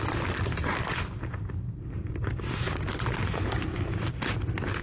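Plastic MRE entree pouch and flameless ration heater sleeve crinkling and crackling in short, irregular bursts as hands squeeze and feel it.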